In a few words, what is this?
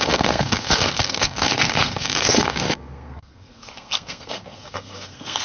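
plastic wrap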